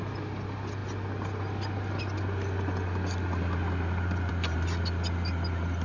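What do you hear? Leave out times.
Heavy diesel earthmoving machinery running steadily, a deep engine drone with scattered clicks and knocks on top.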